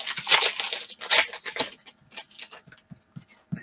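Foil wrapper of a trading-card pack rustling and crinkling as the stack of cards is pulled out, a busy run of rustles over the first two seconds that thins to a few faint clicks.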